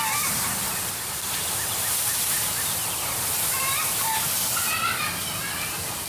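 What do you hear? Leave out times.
Hand-pump garden sprayer misting spray onto fruit-tree leaves, a faint steady hiss, with birds calling off and on in the background.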